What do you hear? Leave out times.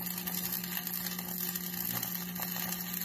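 Stick (arc) welding with a 6013 electrode.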